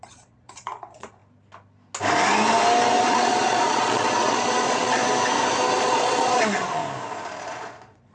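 Electric mixer grinder grinding fried onions in its small steel jar. A few clicks and knocks as the jar is handled, then the motor starts abruptly about one and a half seconds in, runs steadily with a high whine for about four and a half seconds, and winds down in pitch after it is switched off.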